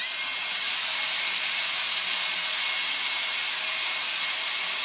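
Air-driven EDDY sonic irrigation activator starting up a fraction of a second in with a short rising whine. It then runs with a steady high whine over a constant hiss as its polymer tip agitates sodium hypochlorite irrigant in the root canal.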